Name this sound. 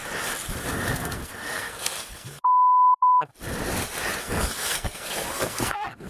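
censor bleep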